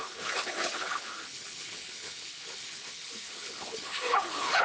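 Steady hiss of compressed air blowing from a workshop air hose while a dog bites at the blast. Near the end there is a short, rising yelp.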